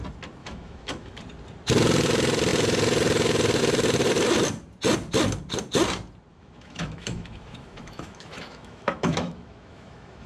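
Impact wrench hammering on a VW Beetle front beam mounting bolt for about three seconds, then several short trigger bursts as it works to break the bolt loose, with clicks and knocks of the tool and socket on the metal around it.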